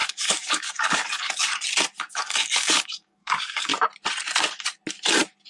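Cardboard box being torn and pulled open by hand: a quick, irregular run of tearing and rustling scrapes as the flaps rip and crinkle.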